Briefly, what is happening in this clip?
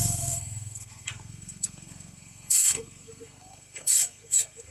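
Hot steel axe head dipped in and out of a water trough to quench it: a few short, sharp hisses as it touches the water.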